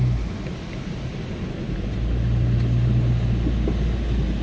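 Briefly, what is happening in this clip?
Car driving through a flooded road, heard from inside the cabin: a steady low rumble of engine and tyres in standing water.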